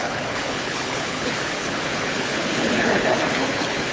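Steady, even hiss of room noise in a large hall, with no distinct sound standing out.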